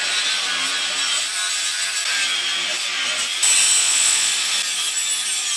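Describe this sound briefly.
Angle grinder with a cut-off disc cutting through square steel tubing.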